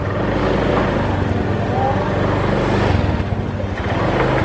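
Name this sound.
motor scooter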